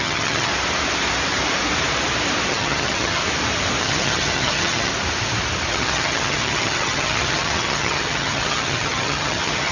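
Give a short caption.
Steady, loud rush of floodwater across a street, with a jet of water gushing up out of a storm drain.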